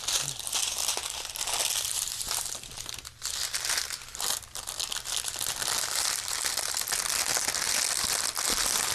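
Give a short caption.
Small plastic bags of diamond painting drills crinkling and rustling as they are handled, a continuous crackle with many small clicks.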